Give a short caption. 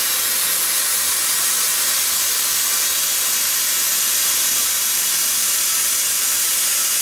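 CNC plasma cutter cutting steel flat bar.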